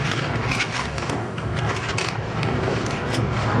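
Irregular crackling and clicking over a steady low background hum.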